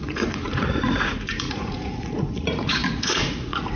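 Close eating sounds of soy-marinated crab and shrimp: wet chewing and biting with scattered small clicks, one louder wet noise about three seconds in.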